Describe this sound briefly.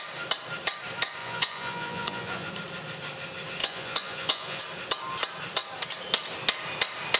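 Light hammer taps on a steel ball bearing, driving it into its cast-iron housing on a fan-pump bracket.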